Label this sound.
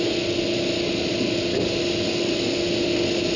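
equipment hum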